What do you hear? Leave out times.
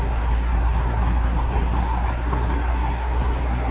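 Steady low rumble of a car on the move, heard from inside the cabin: engine hum and tyre and road noise.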